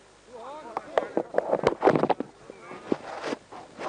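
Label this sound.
voices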